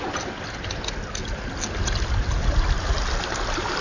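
Seawater lapping and trickling among shore rocks, with a low rumble that swells about two seconds in.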